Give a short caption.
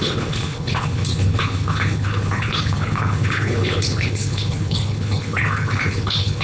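Cat lapping and chewing watery wet cat food: a string of irregular wet clicks and smacks over a steady low hum.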